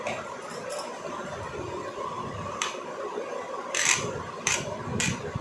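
A knife spreading tomato sauce over pizza dough in a steel plate. There are a few short sharp clicks, a brief scrape about three and a half seconds in, then three more clicks about half a second apart.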